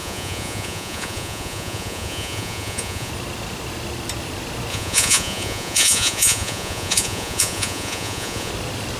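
Half-inch open-end wrench clinking on a tree stand's bracket nut and bolt as it is tightened: about six sharp metal clinks over two and a half seconds, starting about halfway in.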